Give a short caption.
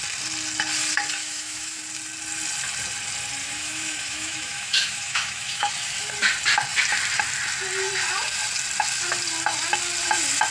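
Butter sizzling as it melts in a hot nonstick wok, a steady frying hiss.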